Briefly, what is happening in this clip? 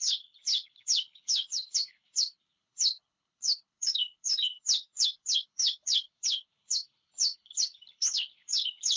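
Saffron finch singing.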